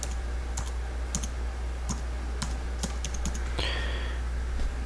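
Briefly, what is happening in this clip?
Computer keyboard keys being typed one at a time: sparse, irregular light clicks over a steady low hum, while a password is entered.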